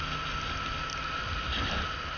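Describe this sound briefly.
Motorcycle riding at a steady cruising speed on a wet road, its engine running steadily under wind rush and tyre hiss.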